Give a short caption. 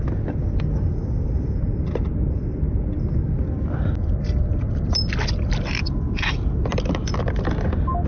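Wind rumbling on the microphone.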